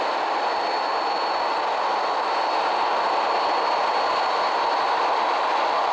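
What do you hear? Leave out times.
Boeing 737-800's CFM56-7B turbofan engines spooling up for the takeoff roll.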